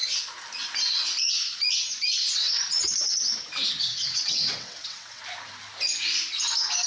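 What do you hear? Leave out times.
A flock of lovebirds chattering, with shrill, high-pitched chirps that come in quick, overlapping clusters.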